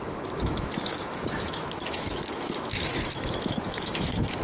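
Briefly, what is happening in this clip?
Metal climbing hardware on a harness rack, carabiners and aid gear, clinking and jangling in many small light clicks as the climber moves on the wall.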